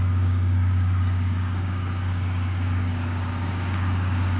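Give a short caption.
Chichibu Railway Deki electric locomotives moving slowly past, giving a steady low hum.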